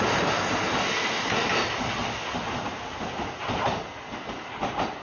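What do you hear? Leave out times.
Kintetsu 12410 series limited express electric train pulling out of the station.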